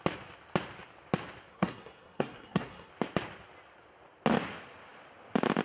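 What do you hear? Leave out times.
Daytime aerial fireworks.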